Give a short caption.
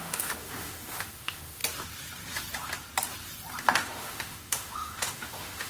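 Stir-fried noodles being tossed in a metal pan: irregular light clicks and taps of the utensil against the pan.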